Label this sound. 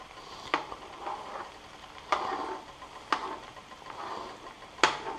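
spoon in pan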